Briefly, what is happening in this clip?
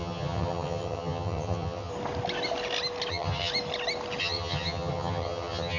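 Water sloshing and splashing as elephants bathe, with small birds chirping over it and a steady hum underneath.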